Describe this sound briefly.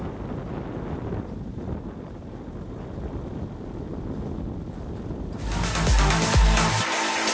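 Vehicle driving along a rough dirt road, a steady low rumble of engine and tyres with occasional knocks from the body and wind buffeting the microphone.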